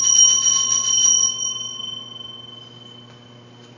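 Altar bell (sanctus bell) shaken in rapid, even strokes at the elevation of the chalice during the consecration. It stops about one and a half seconds in, and its ringing dies away over the next second, leaving a faint low hum.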